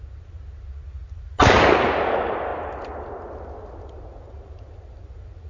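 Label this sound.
revolver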